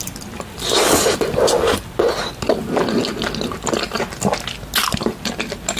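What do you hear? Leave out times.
Close-miked eating sounds: chewing and biting, with spoon and fork clicking and clinking on plates and bowls.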